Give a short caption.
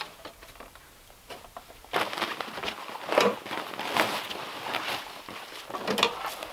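A few faint knocks.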